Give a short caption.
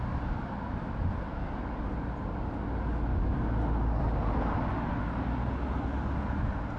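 Road traffic: motor vehicles passing one after another, each swelling and fading, over a steady low engine hum.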